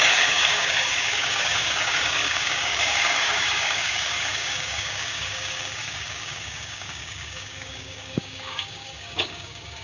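Hot oil tempering (tarka) with garlic, whole dried red chillies and cumin sizzling as it hits cold yogurt, loud at first and slowly dying away. A few sharp clicks near the end.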